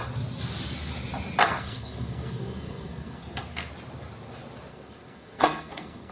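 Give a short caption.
Dough being kneaded by hand in a steel bowl.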